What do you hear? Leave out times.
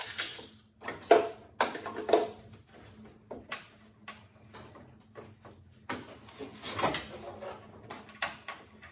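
Irregular clunks, knocks and rattles of a Subaru Brumby's steel tailgate being handled and swung up toward closed, with a few louder bangs among them. A faint steady hum runs underneath.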